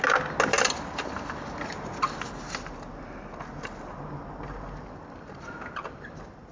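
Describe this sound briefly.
Ratchet wrench clicking as a freshly loosened spark plug is backed out.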